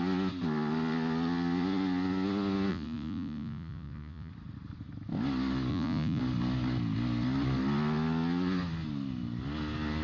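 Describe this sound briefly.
Yamaha YZ250FX dirt bike's four-stroke single-cylinder engine under way, the throttle opened and closed over and over so the pitch keeps rising and falling.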